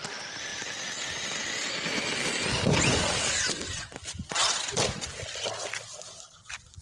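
Radio-controlled car accelerating, its motor whine rising in pitch, then a sharp loud crack about three seconds in as it hits the wooden kicker ramp and launches. About two seconds later a second hard thud as it lands, followed by a few lighter knocks.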